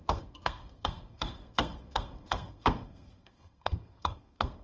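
Hand axe chopping into a green black walnut ladle blank: a quick, regular run of sharp wooden chops, about three a second, with a short pause a little after halfway.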